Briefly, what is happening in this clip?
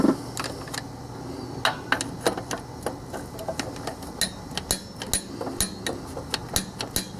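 Torque wrench ratcheting and clicking on the water pump bolts, a run of sharp metallic clicks at uneven spacing, as each bolt is checked at 19 foot-pounds.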